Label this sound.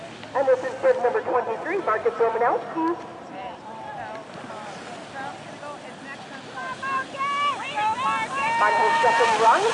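voices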